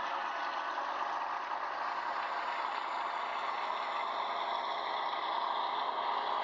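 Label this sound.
model locomotive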